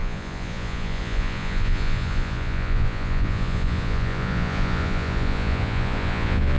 Walking on the road （ Linsen N. Rd.）from Nanjing E. Rd. to Minsheng E. Rd., Traffic Sound, Binaural recordings, Zoom H4n + Soundman OKM II
欣欣百貨 Zhongshan District, Taipei City, Taiwan